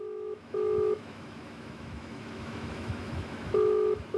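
Phone ringback tone on an outgoing call, heard from the phone's speaker: a double ring of two short beeps, repeated once about three and a half seconds later. The call is ringing unanswered at the other end.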